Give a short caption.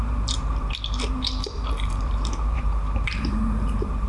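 Close-up wet chewing and lip-smacking of a person eating peanut-sauced oxtail, tripe and rice by hand, full of short sticky clicks and squelches.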